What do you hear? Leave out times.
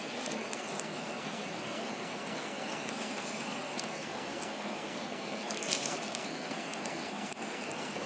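Plastic craft wire strands being handled and pulled through a woven lattice, giving a few soft clicks and rustles over a steady background hiss.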